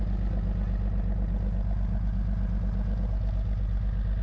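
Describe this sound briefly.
Fishing boat's engine running steadily under way: a loud, low drone with a fast, even pulse.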